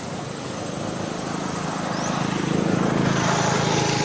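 A distant engine comes closer, its low hum growing louder over about three seconds and then holding steady.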